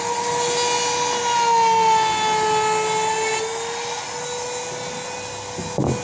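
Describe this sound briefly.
Handheld trimmer router flush-trimming the edge of HPL laminate on a blockboard door panel.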